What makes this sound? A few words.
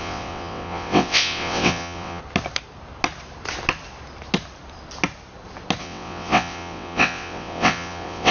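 ferro rod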